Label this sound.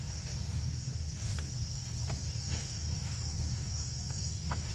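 monkey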